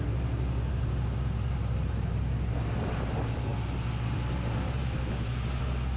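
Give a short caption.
A steady low engine rumble, like an engine idling, holding level throughout.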